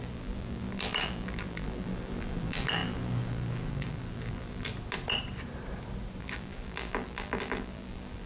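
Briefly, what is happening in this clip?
FlySky GT3C radio transmitter's rotary dial and push buttons being clicked repeatedly while stepping through its menus, many presses answered by a short high beep from the transmitter's buzzer, showing that the repaired enter button and dial register.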